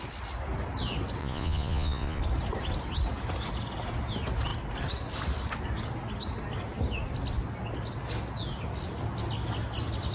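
Small garden birds chirping and trilling over a low steady background rumble, with a few soft thuds of feet landing on grass.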